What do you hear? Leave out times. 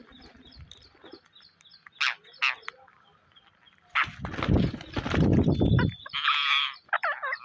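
Rose-ringed parakeets feeding.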